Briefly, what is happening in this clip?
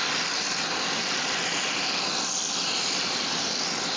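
Jet engines of a parked business jet running steadily on the apron: a continuous high whine and rush.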